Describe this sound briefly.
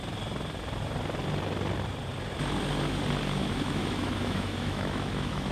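CH-53K King Stallion heavy-lift helicopter running: steady rotor noise with a high, thin whine from its three turboshaft engines, as it hovers and flies off carrying an armored vehicle on a sling load.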